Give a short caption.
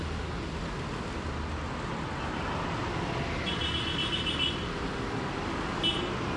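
Large farm tractors' diesel engines running as they drive past one after another, the rumble swelling and fading with each. Horns toot in short blasts several times.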